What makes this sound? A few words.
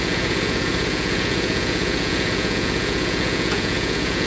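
stationary engine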